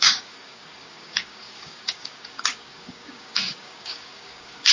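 Sharp plastic clicks and taps as a removable battery is fitted into the back of a Huawei Honor Holly smartphone: about seven irregular clicks, the loudest right at the start.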